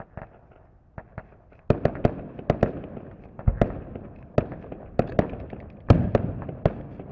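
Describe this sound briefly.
Fireworks going off.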